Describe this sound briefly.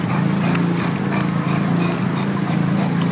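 English bulldog's noisy breathing as it clambers along a foam pool float, with small water splashes and drips. A steady low hum runs underneath.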